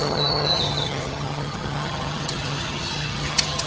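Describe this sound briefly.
Steady low electric hum of a Minn Kota trolling motor running.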